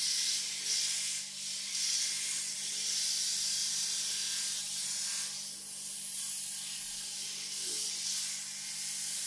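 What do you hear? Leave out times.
Wood lathe running with a steady hum while a turning tool or sandpaper works against the spinning walnut plate blank.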